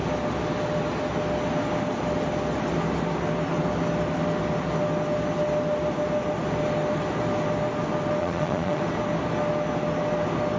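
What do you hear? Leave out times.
A pull-up diaper production machine running: a loud, steady mechanical hum and hiss with a constant whine.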